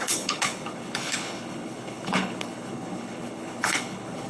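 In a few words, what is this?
metal parts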